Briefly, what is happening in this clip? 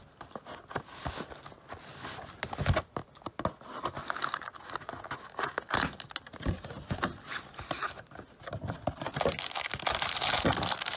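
Clear plastic wrap being torn and peeled off a cardboard trading-card box, crinkling in long rustling stretches, with a few sharp taps from the box being handled.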